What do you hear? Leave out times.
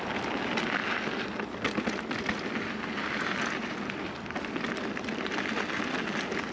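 Mountain bike tyres rolling fast over a loose gravel trail: a continuous crunching crackle, with frequent clicks, knocks and rattles from the bike over stones and bumps.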